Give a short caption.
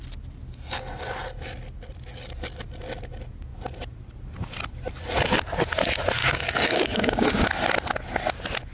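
Textured slime being squeezed and pressed by hand, giving scattered small crackles and pops.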